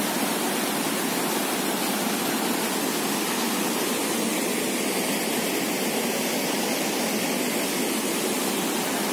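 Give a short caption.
Wide, low waterfall of muddy water spilling over a ledge into churning white water: a steady, unbroken rush of falling water.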